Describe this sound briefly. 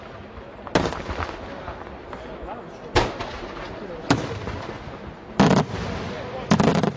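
Daytime aerial fireworks.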